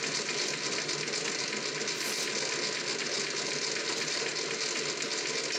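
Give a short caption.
A steady hiss, with a cloth rubbing over the metal mold disk and molds of a Linotype machine as they are polished.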